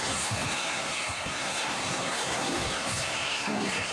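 Small sea waves washing and lapping onto the shore in a steady rush at high tide.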